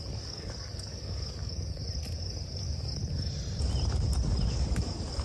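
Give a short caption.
Crickets trilling steadily in one continuous high tone, over a low rumble.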